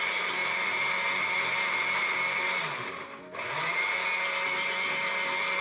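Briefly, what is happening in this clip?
Electric countertop blender grinding coconut chunks with water into coconut milk.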